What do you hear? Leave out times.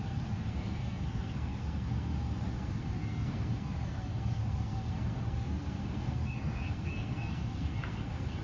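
Steady low outdoor rumble like distant traffic, with small songbirds chirping faintly over it: short high chips in quick runs of three or four, repeated several times, and a few brief downward slurred notes.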